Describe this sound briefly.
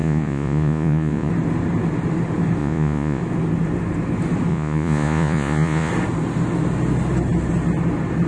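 Car cabin noise while driving along a village road: a steady low engine drone with tyre and road noise.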